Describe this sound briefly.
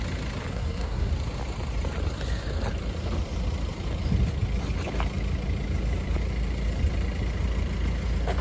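Idling cars queued at a closed level crossing: a steady low rumble with a few faint clicks.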